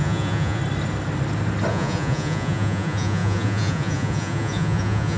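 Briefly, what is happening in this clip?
Volvo crawler excavator's diesel engine running steadily as the machine works, a constant low drone that holds for the whole stretch.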